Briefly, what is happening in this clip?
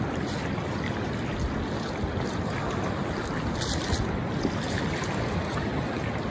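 Steady rushing of a wide, fast-flowing river's open water running past its snowy bank, with a few faint ticks.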